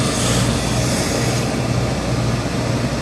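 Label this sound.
steam iron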